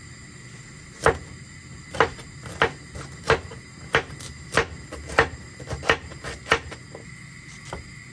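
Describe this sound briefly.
Kitchen knife chopping vegetables on a wooden cutting board.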